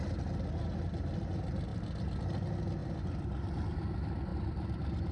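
A car engine idling steadily, its sound mostly deep and low-pitched, with no revving.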